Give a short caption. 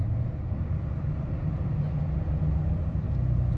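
Double-decker tour bus running, heard from on board: a steady low engine and road drone.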